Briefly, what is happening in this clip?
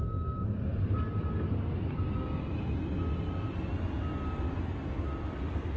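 Diesel engine of a wheeled grapple skidder running steadily as it works the muddy road with its blade.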